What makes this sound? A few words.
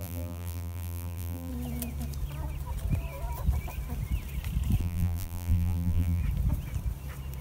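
chicken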